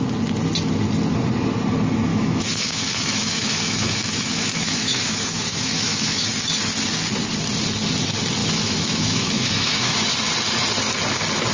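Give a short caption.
Stir-frying vegetables in a wok with a metal spatula.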